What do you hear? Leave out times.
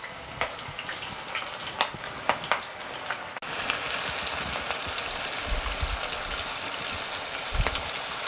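Garfish balls deep frying in very hot oil in a cast iron Dutch oven.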